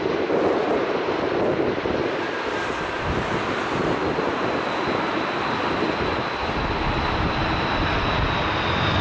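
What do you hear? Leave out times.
Aer Lingus Airbus A330's twin jet engines on final approach, a steady rushing that grows louder and deeper as the airliner passes close.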